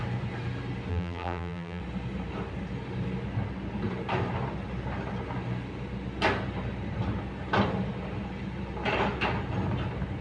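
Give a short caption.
Kobelco hydraulic excavator's diesel engine running steadily as it digs.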